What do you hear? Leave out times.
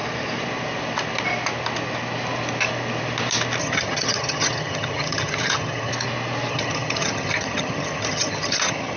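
Scattered small clicks and taps of plastic parts as a dismantled inkjet printer's ink tubes and damper are handled, over a faint steady hum.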